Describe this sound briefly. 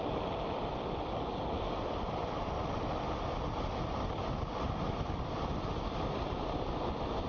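Unpowered gravity speed trike rolling fast downhill.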